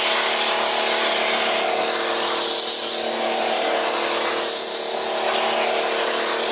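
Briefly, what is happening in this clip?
Pressure washer running steadily and feeding a wheeled undercarriage washer, whose row of upward nozzles sprays water against the underside of a car: a steady motor hum under a strong hiss of spray.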